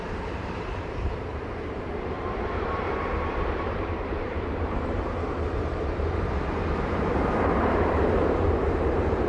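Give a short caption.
Airbus A330-300's twin jet engines at takeoff thrust as the airliner rolls away down the runway.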